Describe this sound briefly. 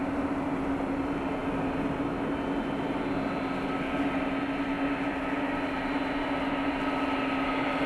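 Jet engines of the Japanese government's Boeing 747-400 running steadily.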